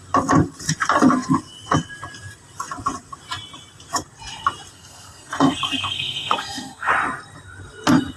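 Plastic plug-in wiring connectors being pushed and seated into a DSE 702 generator controller: irregular clicks and knocks of plastic and the controller housing, sharpest about half a second and about eight seconds in.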